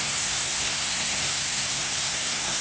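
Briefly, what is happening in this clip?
Tall, narrow waterfall pouring down a rock cliff: a steady, hissing rush of falling water.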